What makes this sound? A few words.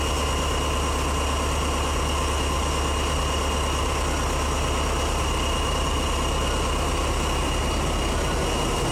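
locomotive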